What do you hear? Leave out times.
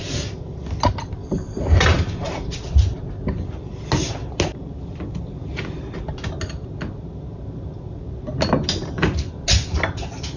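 Kitchen handling sounds: scattered soft knocks and taps as eggplants are handled on a wooden cutting board.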